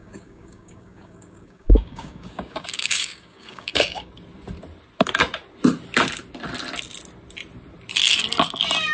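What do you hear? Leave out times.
A plastic snack bag crinkling and crunchy snack food being chewed.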